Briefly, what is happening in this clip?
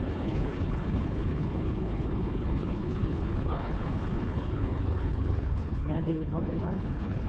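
Motorcycle engine running steadily while riding along a town street, close to the microphone, with road noise.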